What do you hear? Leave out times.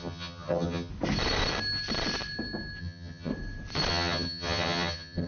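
Desk telephone bell ringing in double rings.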